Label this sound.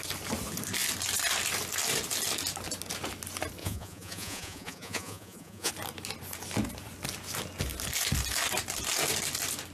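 card pack wrapper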